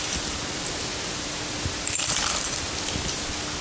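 Keys jangling and metal clicking as a frosted-glass office door is unlocked and opened: a short rattle at the start and a louder cluster of clinks about two seconds in.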